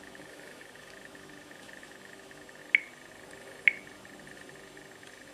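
Two short, sharp clicks about a second apart, each with a brief high ring, from a Samsung smartphone being handled and tapped, over a faint steady hum.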